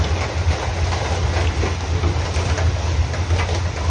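Steady low rumble and hiss of strong wind, with scattered light taps.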